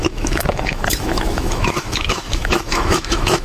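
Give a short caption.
Close-miked chewing and lip-smacking: a large chili-coated shrimp being bitten and chewed, with dense wet crackles and smacks that run on without a break.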